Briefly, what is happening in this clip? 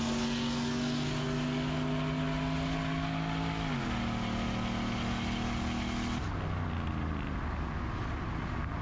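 Pickup truck's V8 at full throttle in a roll race, heard from inside the cab: the engine pitch climbs and falls back at each upshift.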